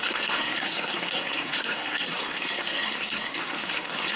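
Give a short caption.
Potato and eggplant soup bubbling at a boil in a metal pan, with a steady watery hiss.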